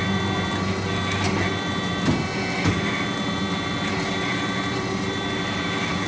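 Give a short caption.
WF Wells F1620 horizontal automatic band saw running through a cut, a steady mechanical hum with several steady tones and an occasional click.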